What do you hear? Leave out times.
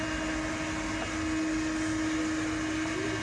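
Window-cleaning robot running on the glass: its suction fan gives a steady whirring hum with a constant whine as the robot drives up the pane.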